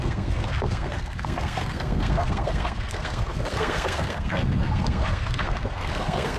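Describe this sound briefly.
Kayak paddle strokes splashing and dripping in calm water, with wind rumbling on the microphone.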